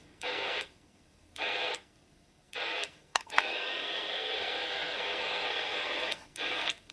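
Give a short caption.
Shortwave band-noise hiss from a Yaesu HF transceiver's speaker on 17 metres. It cuts out abruptly whenever the rig is keyed to transmit and comes back when it drops to receive.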